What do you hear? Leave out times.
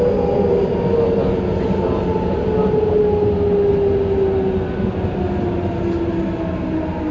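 Tokyo Metro 08-series subway car running, heard at the gangway between cars: steady wheel and rail noise under several traction-motor tones that fall slowly in pitch as the train slows.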